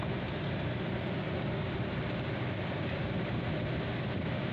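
A slow-moving vehicle running, heard from on board: a steady low rumble with even road and motion noise.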